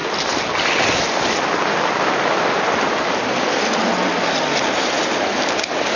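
Rain pattering steadily on the plastic roof of a high tunnel, an even hiss that swells slightly about half a second in, with a few sharp clicks as basil stems are snipped.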